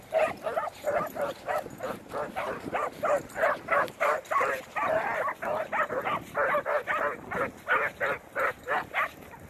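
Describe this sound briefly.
Beagles giving tongue as they run a scent trail.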